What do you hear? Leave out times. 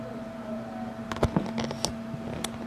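Scattered light clicks and taps of plastic model-kit sprues being handled and turned over, over a steady low hum.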